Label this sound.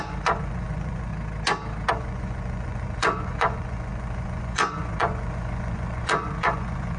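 hammering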